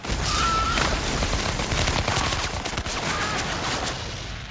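Massed rifle fire: a dense, continuous volley of gunshots from many rifles at once.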